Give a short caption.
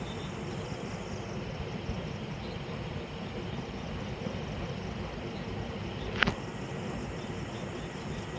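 Night insects, crickets, chirping in rapid repeating pulses over a steady low hum of distant city traffic.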